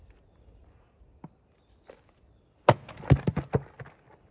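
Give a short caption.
Axe chopping firewood.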